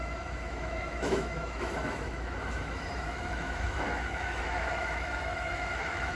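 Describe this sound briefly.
E217 series electric train running, heard from the front of the leading car: a motor whine of a few tones climbs slowly in pitch as the train gathers speed, over a steady rumble of running.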